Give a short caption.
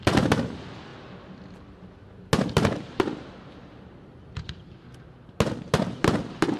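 Fireworks display: a few separate aerial shell bursts go off.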